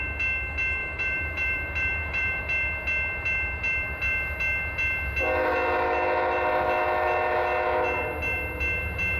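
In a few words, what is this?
train horn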